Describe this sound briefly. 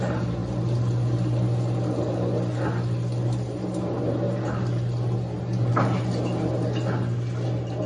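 Panasonic NA-F140B6 Cyclone washing machine running its eco-rinse.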